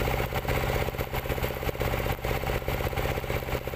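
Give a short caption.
Stick-welding arc crackling steadily on the steel of an excavator bucket as a tooth adapter is welded on, over a steady engine hum.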